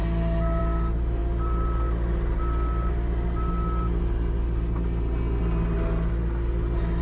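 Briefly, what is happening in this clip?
New Holland 328 skid steer's engine running steadily, heard from inside the cab.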